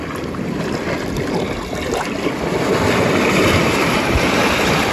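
Shoreline ambience: a steady rushing of wind and sea washing over the rocks, growing a little louder after about three seconds.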